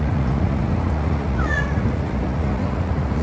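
A domestic cat meowing once, a short call that bends in pitch, about one and a half seconds in: the call of a cat stuck up on a ledge and unable to get down. A steady low rumble runs underneath.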